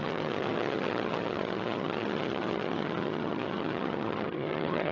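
Loud aircraft engine noise, a steady rush with a whine that slowly falls in pitch.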